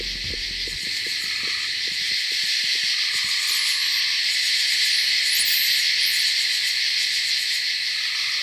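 Night-time woodland ambience: a steady, high chirring chorus of crickets, with a few soft owl hoots.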